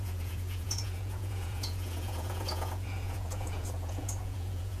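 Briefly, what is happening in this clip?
Graphite pencil shading on smooth drawing paper.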